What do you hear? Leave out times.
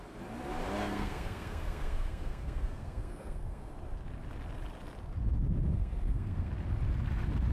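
2021 Ford Bronco Wildtrak's 2.7-litre twin-turbo EcoBoost V6 idling.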